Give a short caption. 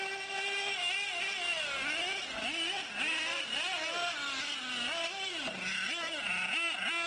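Nitro-fuelled R/C off-road car's small glow engine, revving high and easing off again and again as it is driven around the track, its pitch swooping up and down without a break.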